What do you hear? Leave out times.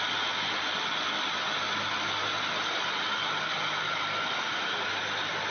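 Ring spinning frames running in a cotton spinning mill: a loud, steady mechanical din of many spindles turning, with a constant low hum beneath.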